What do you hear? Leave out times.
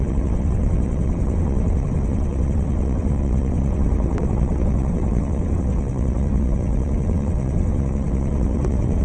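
Steady drone of the aircraft carrying the camera, its engine and rotor noise heard from on board, with a constant low hum and no change in pitch.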